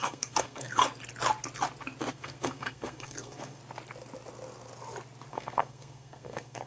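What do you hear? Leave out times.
Close-miked eating.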